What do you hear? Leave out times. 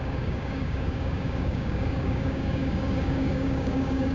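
ChME3 diesel-electric shunting locomotive approaching and passing with a freight train, its diesel engine growing steadily louder as it nears.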